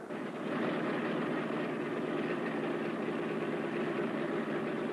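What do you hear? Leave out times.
B-17 Flying Fortress Wright R-1820 Cyclone nine-cylinder radial engines idling on the ground, a steady, dense engine sound.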